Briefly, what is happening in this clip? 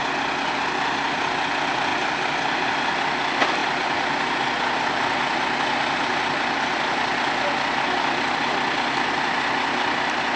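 Delivery truck's engine running steadily while it powers the knuckle-boom crane.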